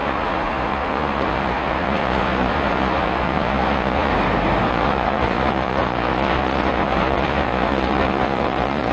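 Taiwan Railway R100-series diesel-electric locomotive approaching along the station track, its engine and wheels a steady noise that grows steadily louder as it nears.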